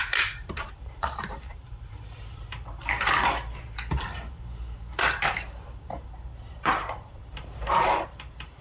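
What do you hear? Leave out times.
Glossy glitter slime being scraped and plopped from a plastic tub into a metal muffin tin, giving short sticky squelches, with sharp clicks of plastic tubs and lids being handled.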